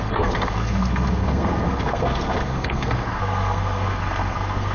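Vehicle engine running steadily at low speed, a low hum heard from inside the cab, with tyre and road noise from a rough dirt trail. Two light clicks sound, about half a second in and near three seconds.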